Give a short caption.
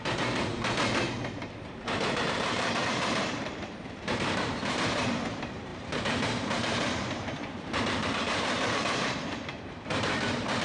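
Norfolk Southern double-stack intermodal train passing close by, its well-car wheels clacking over the track in a repeating rhythm.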